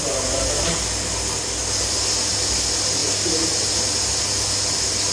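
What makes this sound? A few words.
washing machine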